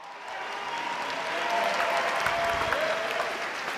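Audience applauding. The applause rises out of silence over the first second, then holds steady.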